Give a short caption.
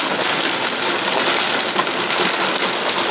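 Cornflakes poured in a continuous stream from a cardboard box, falling into a glass of milk and onto a tabletop where they pile up: an unbroken stream of tiny dry ticks and crackles.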